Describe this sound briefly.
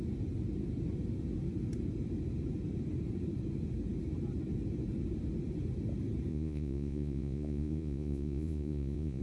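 Steady low rumble of a jet airliner's engines and airflow heard inside the cabin at a window seat as the plane climbs after takeoff.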